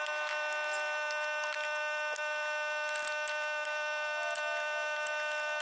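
A steady machine drone with a stack of even tones, from the water department's equipment at a burst water main. Over it come scattered small clicks and ticks of needle-nose pliers working a hose clamp.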